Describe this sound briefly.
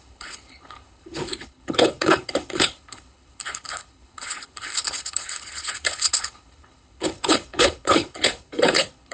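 Paint being worked onto a textured canvas.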